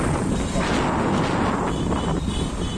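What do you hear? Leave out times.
Loud, steady rumbling rush of wind buffeting the phone's microphone outdoors, with vehicle noise in it.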